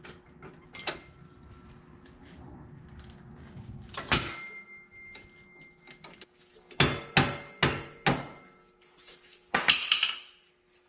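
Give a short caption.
Metal clanks and knocks from steel parts and hand tools being worked on a tractor's rear three-point hitch linkage.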